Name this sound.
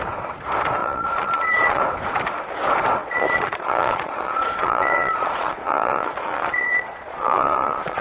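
beeper collar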